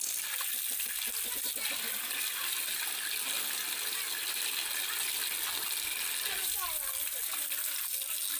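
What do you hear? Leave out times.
Water pouring steadily from a pipe spout into a metal basin and splashing as meat is rinsed under it by hand.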